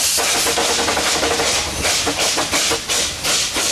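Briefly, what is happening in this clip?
Narrow-gauge steam locomotive working past with rapid, rhythmic exhaust chuffs and loud hissing from its open cylinder drain cocks.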